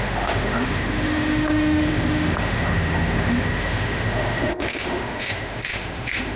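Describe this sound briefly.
Hand-twisted spice grinder turned over a pan.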